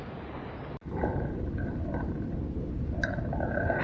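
Low rumbling noise on the camera's microphone, cutting out for an instant about a second in, with a faint click near the end.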